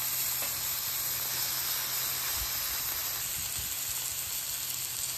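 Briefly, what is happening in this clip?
Whole pieces of beef tenderloin searing in avocado oil on a hot flat-top griddle: a steady sizzle, with a few sharp clicks of metal tongs as the pieces are turned.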